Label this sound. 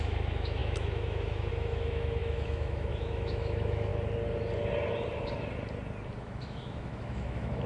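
engine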